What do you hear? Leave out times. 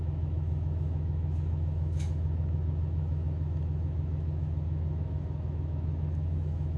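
Diesel engine of a Tosa Kuroshio Railway 9640 series railcar heard from inside the passenger cabin, running with a steady low drone.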